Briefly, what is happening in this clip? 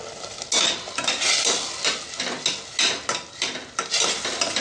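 A metal spoon scraping and stirring mashed onions that are frying in hot oil in a stainless steel saucepan, over a steady sizzle.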